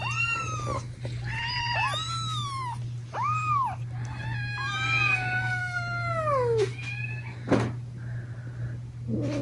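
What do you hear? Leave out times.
Newborn kittens meowing over and over in high, arching cries, some overlapping.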